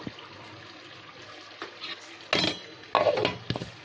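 Clinks and knocks of a steel mixer-grinder jar being handled, a few sharp strikes with the loudest about two and a half and three seconds in, over a low steady background.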